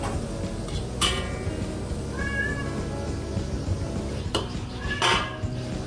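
Metal slotted spatula scraping and clanking against an aluminium wok while stirring noodles in broth. There are sharp clanks about a second in and twice near the end, the loudest about five seconds in. About two seconds in there is a short high squeal.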